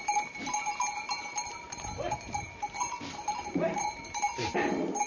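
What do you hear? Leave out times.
Bells on a passing herd of goats clinking and ringing steadily, with a few goat bleats among them.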